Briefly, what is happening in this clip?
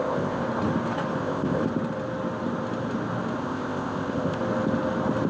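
A Taipei Metro Wenhu line rubber-tyred automated train running on its elevated guideway, heard from inside the car.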